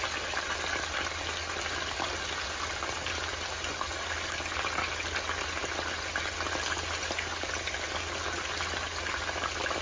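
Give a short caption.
Chicken pieces frying in oil in a frying pan: a steady sizzle, dotted with frequent small pops and crackles.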